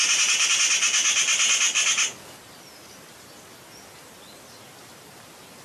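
Eurasian magpie alarm chatter, a rapid rattle of repeated notes raised at a fox, stopping abruptly about one and a half seconds in. After it only a faint steady hiss remains, with a couple of faint bird chirps.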